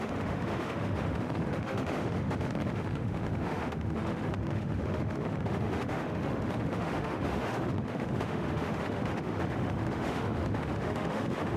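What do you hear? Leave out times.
Wind rushing over the microphone of a moving motorcycle, with the engine running steadily underneath at cruising speed.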